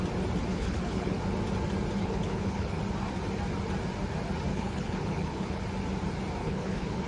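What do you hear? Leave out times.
Cummins ISB 6.7 inline-six diesel of a BCI Citirider bus running steadily at cruising speed, heard from inside the passenger cabin together with tyre and road noise.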